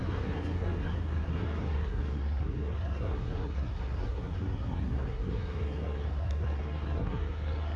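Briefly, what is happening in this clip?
A vehicle engine running steadily as it drives, a loud constant low drone.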